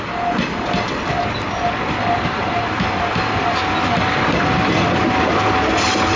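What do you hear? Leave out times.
Diesel railcar rolling past, growing steadily louder: its wheels click over the rail joints and the low engine rumble comes up as it draws level.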